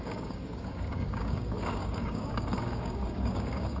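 Bicycle rolling slowly over hexagonal paving stones, heard through a handlebar-mounted camera: a steady low rumble with scattered small clicks and rattles.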